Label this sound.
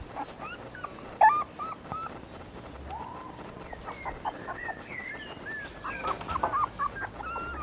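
puppy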